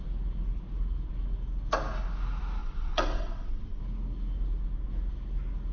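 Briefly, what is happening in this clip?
Steady low hum of a spectrophotometer cryostat running while it holds at its −50 °C target temperature. Two pairs of short hissing bursts.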